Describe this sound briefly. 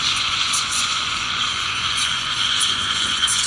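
Espresso machine steam wand steaming milk in a stainless steel pitcher: a few low knocks of handling.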